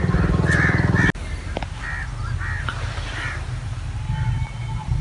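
Crows cawing, several short calls in a row from birds in the trees. A low rumble runs under them for about the first second and stops abruptly.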